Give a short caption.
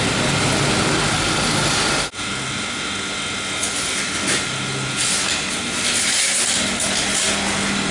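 Steady background din with several short bursts of hiss and a faint steady high tone running through it.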